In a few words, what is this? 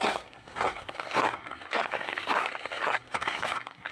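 footsteps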